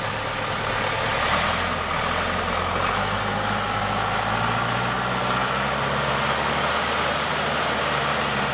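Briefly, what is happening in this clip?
John Deere 5525 tractor's four-cylinder diesel engine running under way.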